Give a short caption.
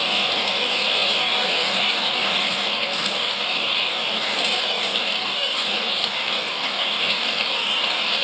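Mould King 11012 motorised brick-built roller coaster running, its motor-driven lift chain and cars making a steady mechanical noise.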